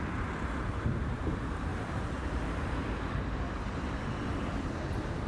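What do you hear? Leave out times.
Street traffic: cars driving past on a city road.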